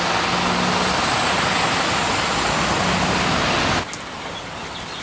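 Heavy rain on a wet street with a car's engine and tyres swishing past, then an abrupt cut about four seconds in to quieter, steady rain with a few faint drips.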